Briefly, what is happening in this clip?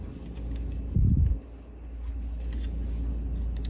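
Plastic joints and parts of a Megatron transforming action figure clicking and snapping as they are folded by hand.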